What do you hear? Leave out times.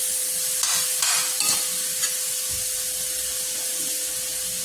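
Sliced bitter melon with tomato and onion sizzling in a stainless steel skillet while a metal spoon stirs it, clinking and scraping against the pan in irregular bunches of sharp clicks.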